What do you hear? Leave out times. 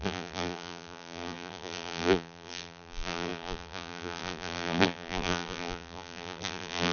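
Cardboard box rustling and crinkling as a hand strokes a cat lying in it, with scattered soft scrapes and taps throughout.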